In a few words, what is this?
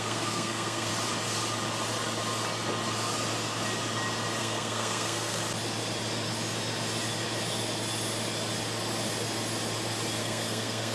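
metalworking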